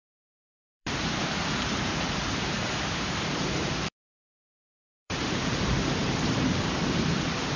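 Heavy rain falling on wet pavement, a steady hiss. It starts suddenly about half a second in, cuts off dead about three and a half seconds in, and comes back about a second later.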